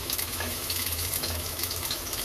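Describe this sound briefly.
Chopped garlic sizzling and crackling in hot oil in a kadhai, stirred with a silicone spatula.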